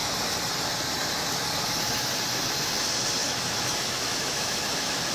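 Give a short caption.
Diesel engines of large farm tractors running steadily at an even speed, the nearest a Claas.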